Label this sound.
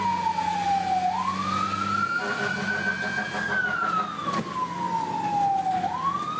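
siren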